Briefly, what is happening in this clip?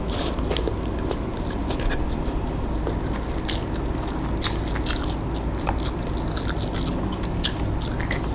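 A person eating close to the microphone: chewing with scattered crisp crunching bites, most likely of deep-fried chicken.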